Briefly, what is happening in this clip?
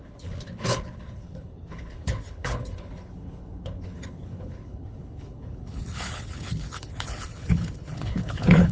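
Hand-held spray bottle squirting soapy water up at a hornet nest under an eave: scattered clicks and short squirts.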